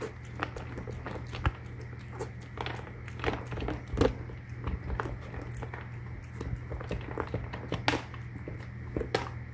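Cat crunching dry treats with its head inside the treat canister: faint, irregular crisp crunches.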